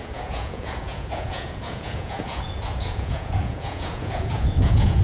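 Hard, quick steps clacking on cobblestones, about three to four a second. A low rumble swells near the end.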